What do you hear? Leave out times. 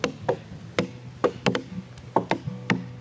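Axes chopping into a log, several people striking out of step: about a dozen sharp blows in an uneven rhythm as they hollow out the log for a dugout canoe.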